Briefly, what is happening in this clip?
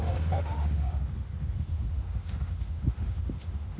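Can-Am Renegade 1000 XMR ATV engine running stuck in deep mud water, revving in repeated surges as the quad is throttled and pushed to work it free.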